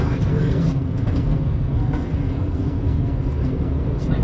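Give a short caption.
A San Francisco cable car heard from on board as it runs along its track: a steady rumble with continual clicking and rattling.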